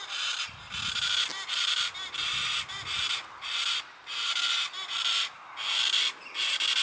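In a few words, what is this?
galah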